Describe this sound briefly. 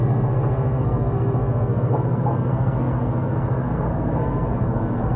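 Vossloh Euro 3200 diesel-electric locomotive's twelve-cylinder EMD 710 engine pulling a passenger train away under power: a steady low drone that slowly fades as the train draws off into the distance.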